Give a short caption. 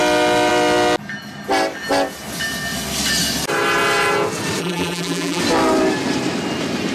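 Diesel locomotive air horn blowing one long loud blast.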